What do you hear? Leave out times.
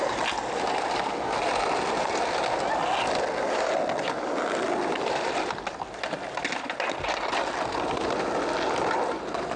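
Skateboard wheels rolling on rough concrete, with scattered sharp clacks of boards hitting the ground.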